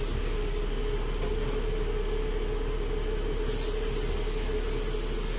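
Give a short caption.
Articulated city bus standing still, its drive and auxiliary machinery giving a steady drone with a constant mid-pitched hum.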